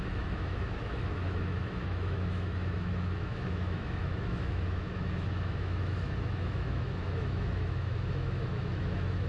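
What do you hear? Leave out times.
MBTA Commuter Rail train running, heard inside the passenger coach as a steady rumble.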